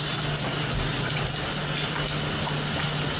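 Steady background hiss with a low hum beneath it, and a faint click shortly after the start.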